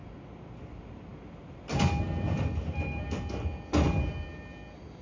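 E231 commuter train's sliding passenger doors working at a station stop. There are two loud thumps with a rush of air, about two seconds apart, and steady chime tones sound between them.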